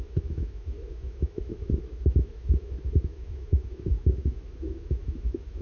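Wind buffeting the microphone: a low rumble with irregular muffled thumps.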